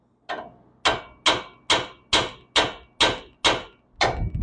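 Hand hammer striking steel at the outer tie rod end on a truck's steering knuckle, about ten blows in an even rhythm of roughly two a second, each ringing briefly. The taps are meant to shock the tie rod end's tapered stud loose from the knuckle; it has not yet dropped free.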